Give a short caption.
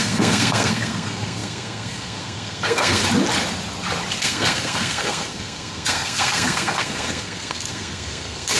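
Water splashing and sloshing in a shallow inflatable paddling pool as a child wades and jumps in it.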